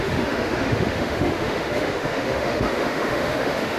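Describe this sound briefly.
Steady roar of rushing water from the Bad Gastein waterfall, the Gasteiner Ache falling through the town, heard from the nearby street, with some uneven wind rumble on the microphone.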